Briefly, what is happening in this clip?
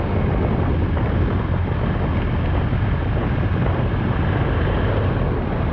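Steady wind rush and road noise from a motorcycle riding at an even speed, heard through a bike-mounted action camera, with a heavy low rumble underneath.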